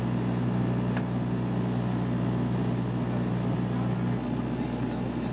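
Turboprop airliner engine and propeller in flight, heard inside the cabin: a loud, steady drone with a low hum of several steady tones. The tones change slightly about four seconds in.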